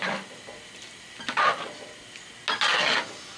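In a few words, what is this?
ladle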